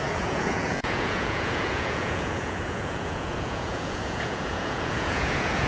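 Steady rushing of a fast, rocky mountain stream running over boulders in white water.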